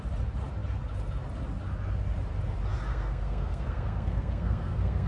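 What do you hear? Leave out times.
Outdoor ambience: a steady low rumble of wind on the microphone and distant road traffic, with a few faint crow caws.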